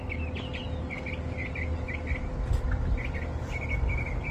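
Small birds chirping in quick, irregular bursts of short notes over a low steady rumble of outdoor air, with a single sharp knock near the end.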